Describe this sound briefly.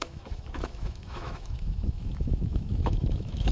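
Mountain bike rattling and clattering over a rough dirt and rock trail on a fast descent, with low wind rumble on the microphone.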